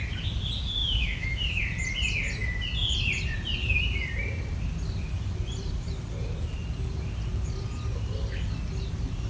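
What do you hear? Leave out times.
A wild songbird singing long runs of quick, high chirping notes in three stretches with short pauses between, over a steady low background rumble.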